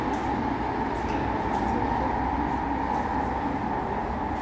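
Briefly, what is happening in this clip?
Underground Cologne U-Bahn train running through the tunnel beyond the platform.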